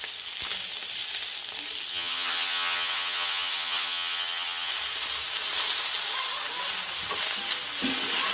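Prawns sizzling in hot oil in a steel kadai. About two seconds in, the sizzle grows louder as a heap of fresh leafy greens goes into the pan. A few light clicks are heard before that.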